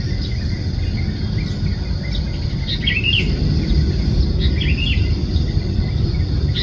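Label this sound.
bird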